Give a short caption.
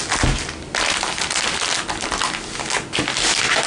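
Plastic packaging crinkling and rustling as the plastic-sleeved rolled canvas tube and bagged packets of drills are handled.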